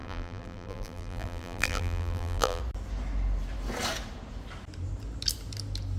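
Pump oil can and plastic oil-filter housing being handled, with a few sharp clicks and squishes as oil is squirted onto the housing's new O-rings to lubricate them. Under it runs a steady low hum that shifts about five seconds in.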